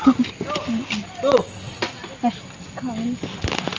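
Scattered, quiet talk from a small group of people, with two sharp knocks, one about one and a half seconds in and one near the end.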